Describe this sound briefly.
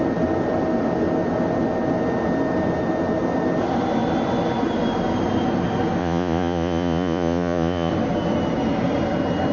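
Fighter jet engine and rushing air heard inside the cockpit: a steady loud noise with a high whine that changes abruptly a few times.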